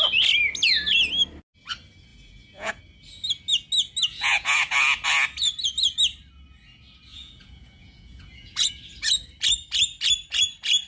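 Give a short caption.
Male Javan myna singing in phrases of rapid, repeated high notes, several phrases broken by short pauses.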